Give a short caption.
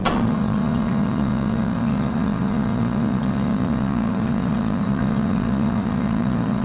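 Lelit Bianca dual-boiler espresso machine pulling a shot.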